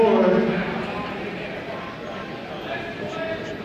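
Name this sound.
announcer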